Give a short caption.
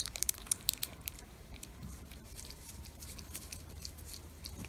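A cat licking and chewing paste squeezed from a plastic stick pouch.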